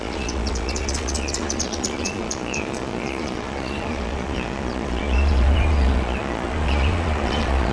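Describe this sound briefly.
Federal Signal STL-10 siren coasting through its long winddown after the noon blast, a low faint steady hum.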